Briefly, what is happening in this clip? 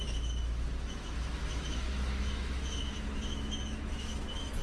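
Ride noise inside the rear compartment of a moving ambulance van: a steady low engine and road rumble with a faint high whine that comes and goes.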